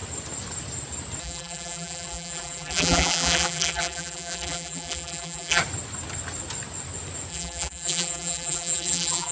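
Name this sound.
bird wings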